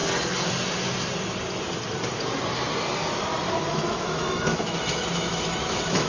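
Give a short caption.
Ride noise aboard an electric trike on a city street.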